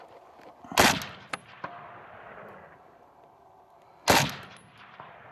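Two rifle shots about three seconds apart, each a sharp crack followed by a rolling echo.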